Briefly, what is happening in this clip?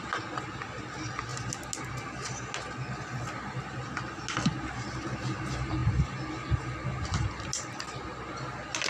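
Irregular clicks and clatters of a screwdriver and hard plastic parts being handled while an electric kettle's base is unscrewed and taken apart.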